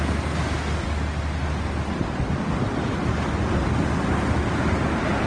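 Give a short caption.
Ocean surf breaking steadily on the beach, with wind buffeting the microphone.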